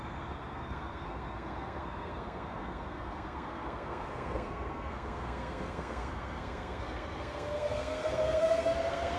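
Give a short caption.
Great Northern electric multiple unit running along the platform: rumble of wheels on the track with an electric motor whine that rises in pitch, growing louder as the train comes alongside.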